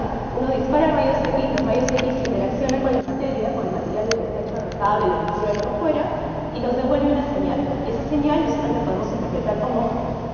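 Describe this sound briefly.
A woman speaking: continuous lecture-style talk with no other sound standing out.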